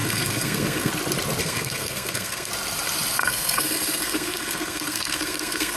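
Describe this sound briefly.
Underwater sound.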